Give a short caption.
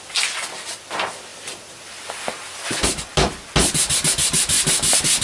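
A baren rubbed quickly back and forth over paper laid on a sheet of plywood, pressing a photocopy face-down onto the wood to transfer the image. The rubbing starts light.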